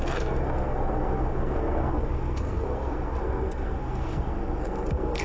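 Steady low outdoor rumble, with a few light clicks and taps in the second half as a spinning rod and bobber are handled.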